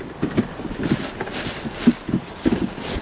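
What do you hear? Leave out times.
Plastic bags crinkling and rustling close up as they are handled over bagged ice in a cooler, a dense, irregular crackle with many small sharp clicks.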